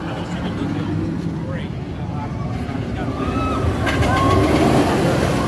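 Roller coaster train running on steel track over a wooden support structure, a steady rumble that swells louder about three and a half seconds in as it passes close by.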